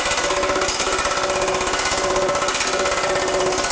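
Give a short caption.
TM Technologies pneumatic power hammer with a shrinking die hammering a 1/8-inch 3003 aluminum sheet to shrink it, a fast, unbroken stream of blows at a steady level, with a few steady ringing tones over it.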